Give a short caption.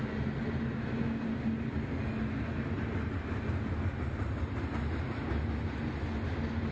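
A train rolling past: a steady, continuous rumble with a steady low drone running under it.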